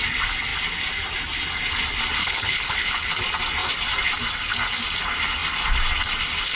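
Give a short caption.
Espresso machine steam wand hissing steadily into a pitcher of milk as the milk is steamed.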